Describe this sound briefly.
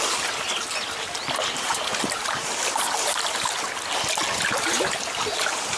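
Small waves of the lake lapping and trickling against shoreline rocks, with irregular little splashes and clicks.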